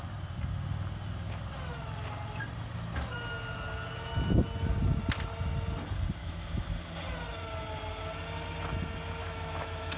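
A GMC C4500 Kodiak's 8.1-litre Vortec V8 running steadily while the VersaLift boom's hydraulics whine in stretches of two to three seconds as the bucket is moved; each whine dips in pitch as it starts, then holds. A loud thump comes about four and a half seconds in.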